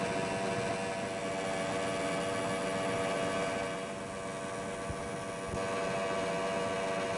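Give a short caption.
Pinnacle PD16 pillar drill running free with a wire wheel brush spinning in its chuck.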